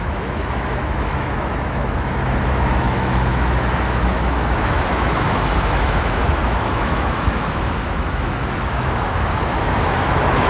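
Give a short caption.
Busy city-street traffic noise: a steady wash of passing cars with a low engine rumble.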